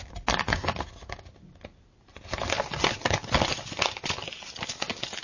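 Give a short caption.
Cardboard box and paper packaging being handled.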